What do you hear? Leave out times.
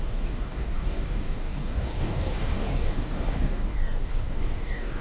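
Ocean surf ambience: a steady wash of waves that swells louder now and then, with a scattering of short, high chirps through the first part.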